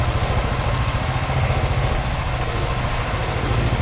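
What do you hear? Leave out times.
Motorcycle engine running at low speed, with a fast, even pulsing beat.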